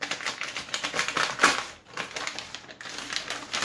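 A paper mailing envelope crinkling and crackling in quick, dense runs as hands pull it open, loudest a little under halfway through.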